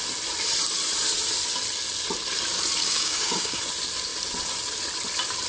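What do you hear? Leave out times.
Goat trotters sizzling in hot ghee and fried spice masala as they are added to a pot and stirred with a wooden spoon, with scattered sharp knocks as the pieces and spoon hit the pot.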